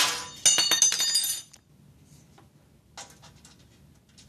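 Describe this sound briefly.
Sheet-metal grill lid and hinge bracket being handled and fitted on a workbench: scattered metallic clanks and rattles.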